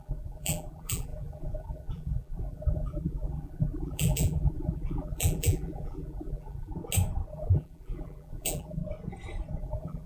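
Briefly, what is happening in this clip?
Computer mouse clicking: about ten faint, sharp clicks at irregular intervals, some in quick pairs.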